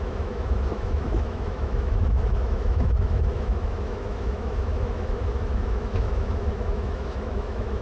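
A swarm of honey bees buzzing in a steady hum, with a low rumble beneath it.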